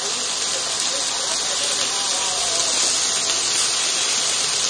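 A steady, even hiss that cuts in suddenly and holds level throughout.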